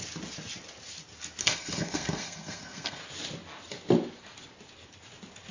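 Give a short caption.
Jack Russell Terrier puppies scuffling and tussling over a ball on a carpeted floor, with scattered small clicks and patters from paws and the ball.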